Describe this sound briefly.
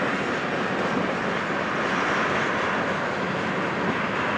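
Freight cars of a BNSF train, covered hoppers and a tank car, rolling steadily across a girder overpass, with the clickety-clack of wheels and one sharp click late on.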